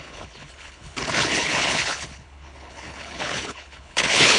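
Snow being pushed off a roof with a long-handled snow brush: about three swishing strokes of snow sliding and scraping, a second or two apart.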